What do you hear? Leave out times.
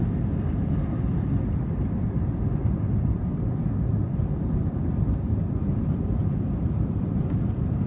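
Airbus A320 cabin noise at takeoff power.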